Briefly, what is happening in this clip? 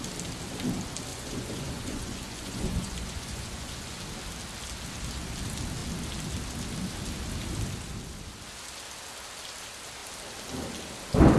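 Heavy rain falling steadily.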